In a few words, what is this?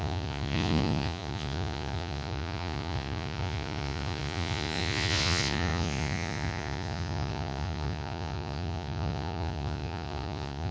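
train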